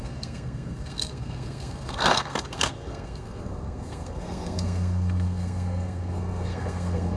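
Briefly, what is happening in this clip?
Small plastic toys clicking and clattering as hands sift through a plastic basket of them.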